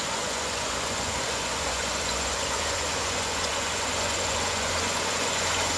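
Fast river current rushing as a steady wash of water where it pours into a bamboo river fish trap, growing slightly louder toward the end.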